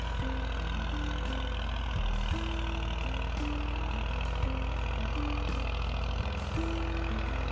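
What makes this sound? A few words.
tractor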